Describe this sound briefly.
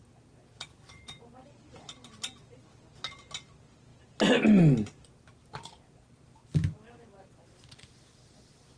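Small scattered clicks and scrapes of a bottle opener working at the crown cap of a glass Jarritos soda bottle.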